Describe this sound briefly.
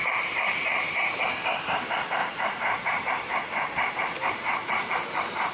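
Gauge 1 (1:32) model steam locomotive, a Märklin BR 89 tank engine, puffing rhythmically from its onboard sound unit as it runs past.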